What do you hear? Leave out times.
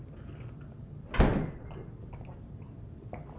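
Water poured into a plastic shaker bottle.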